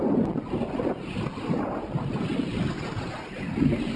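Loud freefall airstream buffeting the camera's microphone: a dense, rushing wind noise that swells and dips unevenly.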